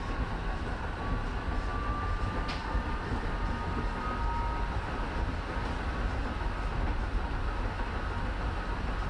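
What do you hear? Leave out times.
Stuttgart GT4 Esslingen articulated tram running, heard from inside the passenger compartment.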